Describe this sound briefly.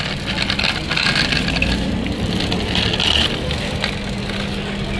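Die-cast model bus pushed by hand over rough concrete.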